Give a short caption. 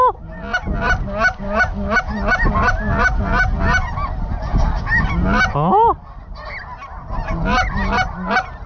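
Snow geese calling: a constant chatter of short, high yelps.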